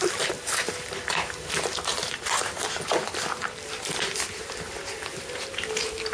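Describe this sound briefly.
Newborn Doberman puppies suckling at their mother.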